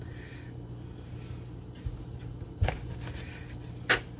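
Kitchen knife cutting through lemon halves on a plastic cutting board, the blade knocking sharply against the board twice, about two and a half seconds in and again near the end, over a low steady hum.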